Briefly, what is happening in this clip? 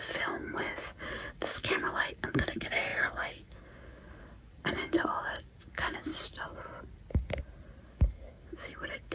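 A woman whispering in short phrases broken by brief pauses.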